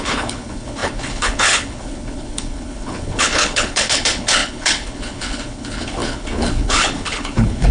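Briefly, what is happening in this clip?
Scattered clicks, knocks and rustling of clothing as a person with weak legs gets up out of a wheelchair and braces against the closet doorway.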